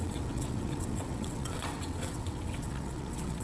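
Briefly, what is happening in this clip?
A person chewing deep-fried battered quail eggs (kwek-kwek), with scattered light clicks as a wooden skewer pokes at the dish.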